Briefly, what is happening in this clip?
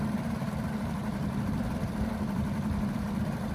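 Desert Aircraft DA-200 four-cylinder boxer gasoline engine of a large RC aerobatic plane idling steadily on the ground, just after being started by flipping the propeller.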